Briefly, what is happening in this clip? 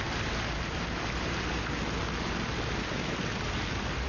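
Steady road traffic noise from cars and buses passing.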